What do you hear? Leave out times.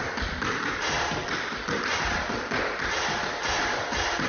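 Metal taps on tap shoes striking a hard studio floor in a quick, continuous run of tap steps.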